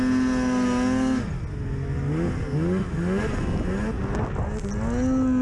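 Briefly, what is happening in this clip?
Snowmobile engine at high revs while riding through deep powder.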